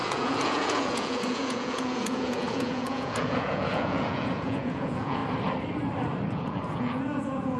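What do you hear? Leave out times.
Jet noise from a low flypast of a Boeing 737 airliner escorted by F-16 fighter jets: a steady rushing din. Scattered hand claps through the first two-thirds, and voices.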